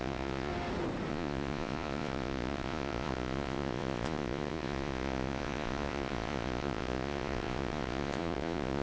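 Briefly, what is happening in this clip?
Honda CBR1000 inline-four engine running under way, its note mostly steady and slowly rising at times.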